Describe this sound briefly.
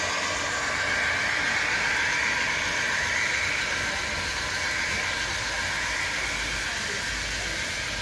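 HO-scale model coal train running past: the MTH Union Pacific Dash-9's onboard diesel sound together with the rolling rumble and clatter of the coal hopper cars' wheels on the track.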